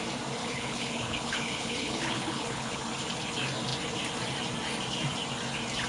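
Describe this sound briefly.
Tap water running steadily into a sink as a dried clay face mask is rinsed off, with a few small splashes.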